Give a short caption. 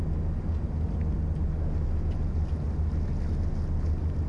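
McKinna 65 motor yacht's diesel engines running at low speed with a steady low drone.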